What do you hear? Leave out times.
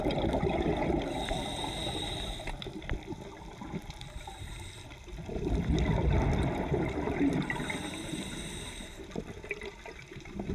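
Scuba diver breathing through an open-circuit regulator underwater: a rush of bubbles on each exhale.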